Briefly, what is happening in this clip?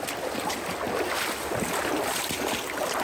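Shallow, rocky river flowing steadily, with splashing from people and a dog wading through the water.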